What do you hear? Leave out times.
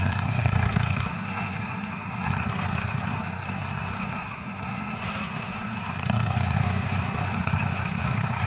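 Farm tractor's diesel engine running steadily while ploughing the field, its sound swelling and falling several times.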